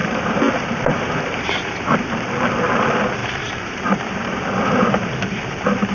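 Sewer inspection camera being pushed along its push cable up a scaled cast iron sewer line: a steady low rustle with a sharp click about half a second in and a few softer knocks after it.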